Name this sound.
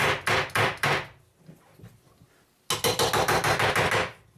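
hammer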